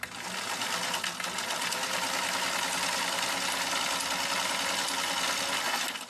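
1949 Pfaff 332-6 sewing machine running at full speed through ten layers of heavy denim, its rapid stitching steady and unslowed by the thickness. It starts just after the beginning, comes up to speed within about half a second, stops suddenly about five and a half seconds in, and is followed by a few light clicks.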